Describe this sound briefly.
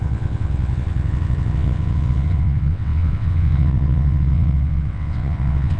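Honda Shadow Phantom's 745 cc V-twin engine running as the motorcycle is ridden.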